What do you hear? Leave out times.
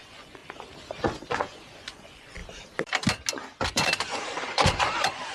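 Handling noise inside a fabric rooftop tent.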